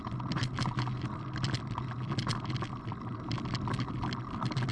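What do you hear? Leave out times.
Mountain bikes riding over a rocky gravel trail: a steady loud rumble of tyres on stones, broken by many sharp clicks and rattles from gravel and the bikes over the rough ground.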